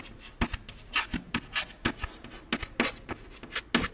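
Chalk writing on a blackboard: a quick, irregular run of short scratches and taps as a word is written.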